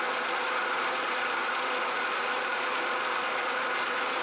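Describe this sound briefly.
Milling machine running steadily while a fly cutter takes a pass across an aluminum casting: an even, continuous machining noise with a few steady tones in it.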